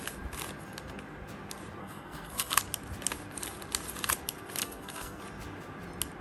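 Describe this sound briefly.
Banana Cube twisty puzzle being turned by hand: irregular clicks and clacks as its plastic layers rotate.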